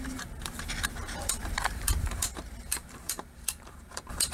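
Handheld PVC pipe cutter closing its blade through 2-inch PVC pipe: a series of sharp, irregularly spaced clicks as the handles are squeezed again and again.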